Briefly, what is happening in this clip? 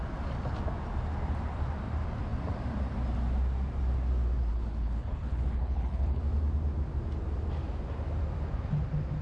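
Steady low rumble of vehicle noise.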